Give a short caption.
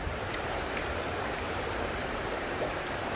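Fast-running floodwater rushing along a street after heavy rain, a steady rushing noise.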